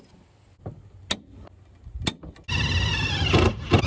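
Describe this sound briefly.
Scattered metallic clicks and clinks of hardware being handled.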